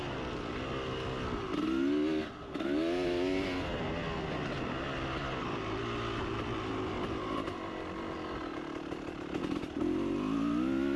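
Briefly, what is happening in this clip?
Motorcycle engine revving hard through the gears, its pitch climbing and dropping back over and over as the throttle is opened and closed.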